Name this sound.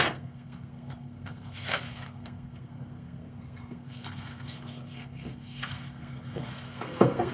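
paper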